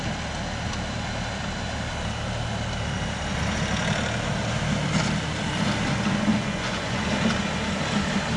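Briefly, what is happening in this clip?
LS compact tractor's diesel engine running steadily under work as the loader bucket moves snow.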